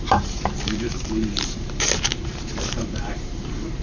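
Trading cards being handled and set down on a table: one sharp tap near the start, then a string of light clicks and ticks.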